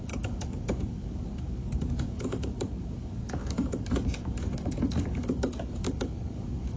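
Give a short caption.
Typing on a computer keyboard.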